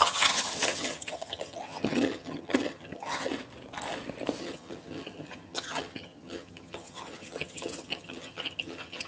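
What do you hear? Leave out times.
Crunchy sugar-coated churro bitten and chewed close to the microphone.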